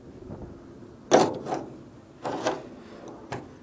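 Clicks and clunks of a light aircraft's wing fuel filler cap being handled and closed: one sharp clack about a second in, then a few lighter knocks.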